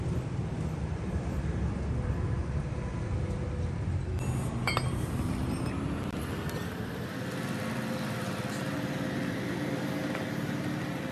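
Steady road-traffic and engine rumble, with a couple of sharp clicks about four and a half seconds in.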